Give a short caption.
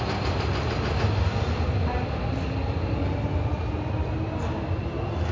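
Hankyu electric commuter train running along the station platform, a steady low rumble with a faint whine that slowly rises in pitch.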